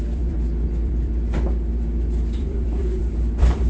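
Hands working a sprained ankle in a hilot massage: two short sharp clicks, the second louder, near the end, over a steady low hum.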